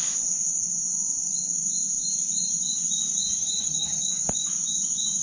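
Steady, high-pitched chorus of swamp insects, with a run of short, evenly spaced chirps, about three a second, starting about a second in. One faint click near the end.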